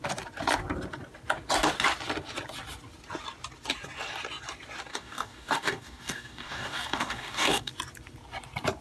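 Cardboard trading-card box and foil card packs being handled, with scattered rustles and sharp taps. The loudest taps come about one and a half seconds in and again near the end.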